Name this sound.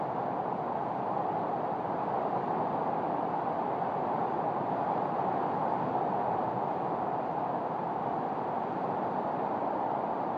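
wind and rain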